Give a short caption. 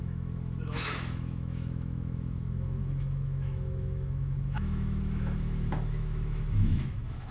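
A motor vehicle engine running steadily.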